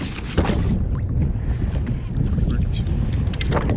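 Wind rumbling on the microphone in a steady low buffeting, with a few short clicks and knocks in the first second.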